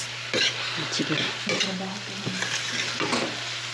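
A metal utensil stirring baked ziti in tomato sauce around a stainless steel frying pan, knocking and scraping against the pan about five times, with the food sizzling in the hot pan.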